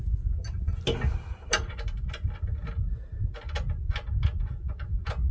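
Irregular metallic clicks and clinks of a wrench and bolts being worked by hand on a steering box brace, over a steady low rumble.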